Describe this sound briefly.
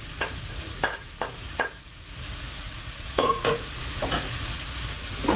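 Sliced onions and chopped green and red bell peppers dropping into bacon grease in a nonstick frying pan and sizzling, with a wooden spoon knocking and scraping as they are stirred.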